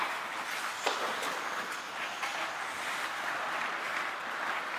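Ice hockey game sounds: skate blades scraping and carving on the ice in a steady hiss, with a sharp clack about a second in.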